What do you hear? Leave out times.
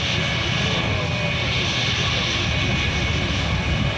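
Airbus A321's twin turbofan jet engines running steadily as the airliner moves along the runway: a constant high whine over a low rumble.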